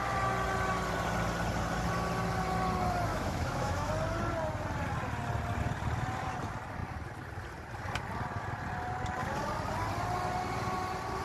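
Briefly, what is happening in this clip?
Diesel engine of heavy farm machinery working hard.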